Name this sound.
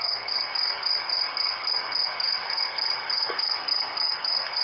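cricket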